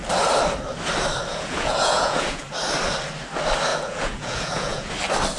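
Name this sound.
breathing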